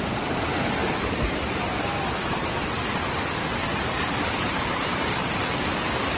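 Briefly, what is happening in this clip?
Heavy rain pouring down in a steady, even wash of noise, mixed with running floodwater.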